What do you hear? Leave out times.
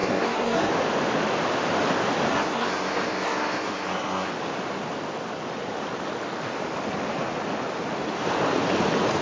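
Ocean surf breaking and washing up a sandy beach: a steady rush of water that swells a few times as bigger waves come in.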